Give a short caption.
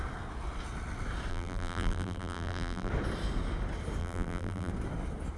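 Freight train cars, a boxcar and covered hoppers, rolling past on the rails: a steady rumble with no clear wheel-click rhythm.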